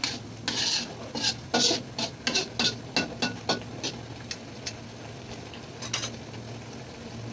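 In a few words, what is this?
wok stirring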